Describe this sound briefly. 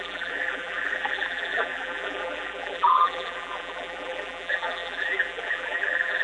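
Night-time wild animal calls.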